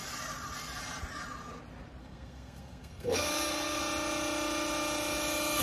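Vertical hydraulic clothes baler's electric motor and hydraulic pump switching on about three seconds in and running with a steady hum. Before it, a short stretch of rustling handling noise.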